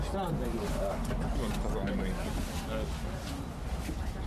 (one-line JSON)
{"description": "Italian guy in front of his shop", "latitude": "53.56", "longitude": "9.96", "altitude": "18", "timezone": "Europe/Berlin"}